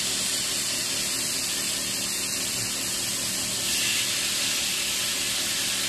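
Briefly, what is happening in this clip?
Marinated chicken thighs sizzling with a steady hiss as they are laid on the preheated grill plate of a PowerXL Air Fryer Grill, over the appliance's steady fan hum.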